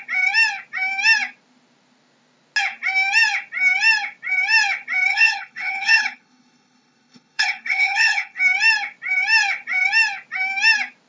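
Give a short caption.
Peacock (Indian peafowl) calling.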